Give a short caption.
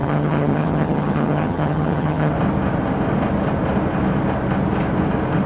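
A 2001 Gillig Phantom bus's Detroit Diesel Series 50 engine running steadily.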